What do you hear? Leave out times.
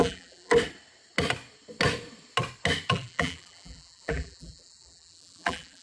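Timber being struck again and again during carpentry.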